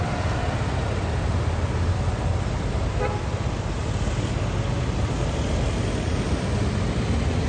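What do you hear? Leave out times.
Steady city road traffic: cars and motorcycles driving past, with a constant low rumble.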